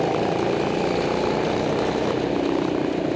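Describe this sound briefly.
Go-kart engine running under the driver, its pitch rising and falling with throttle through the corners of a concrete track. A few short high squeals and one sharp click come through over it.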